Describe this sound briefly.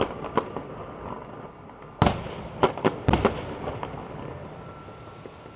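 Fireworks going off.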